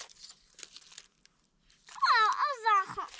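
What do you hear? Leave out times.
Crinkling, rustling handling noise.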